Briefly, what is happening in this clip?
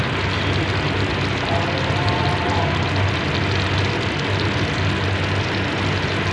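Pot of potatoes in tomato sauce simmering, bubbling and crackling steadily over a low, even rumble.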